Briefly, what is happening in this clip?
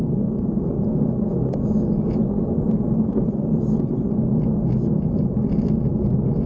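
Steady wind and road rumble on the microphone of a bike-mounted camera riding along at speed.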